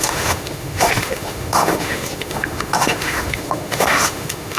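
Raw chicken pieces squelching and slapping as they are mixed by hand in a metal pan, in irregular wet clicks.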